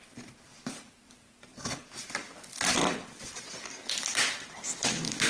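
Hands working the top of a cardboard shipping box, fingernails scratching at the cardboard and pulling at the packing tape: a few short scraping, tearing rasps, the loudest about three seconds in.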